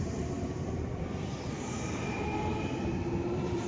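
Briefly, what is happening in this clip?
Nankai electric commuter train pulling out of the station. Its motor drive gives a whine of several tones that rise in pitch as it gathers speed, over the noise of its wheels on the rails.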